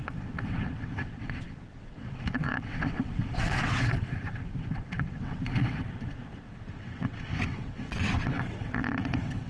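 Handling noise: a jacket sleeve rustling and scraping close to the microphone, with scattered light clicks, as a spinning rod and reel are handled. The loudest scrape comes about three and a half seconds in, with more near the end.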